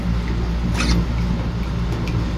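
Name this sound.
budgerigar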